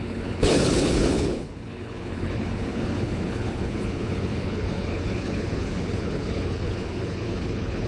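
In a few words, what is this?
balloon burner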